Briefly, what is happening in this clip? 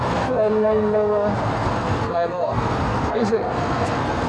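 Road traffic at a busy intersection: cars and trucks passing with a steady road noise, and people's voices over it.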